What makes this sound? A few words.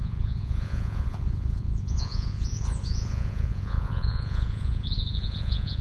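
birds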